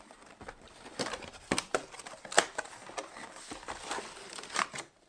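A cardboard box being opened and a vacuum-bagged filament spool lifted out: irregular clicks, scrapes and crinkles of cardboard flaps and plastic wrap, with a few sharper snaps, quieter near the end.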